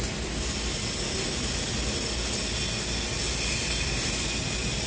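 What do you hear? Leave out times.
Flux-cored arc welding on steel.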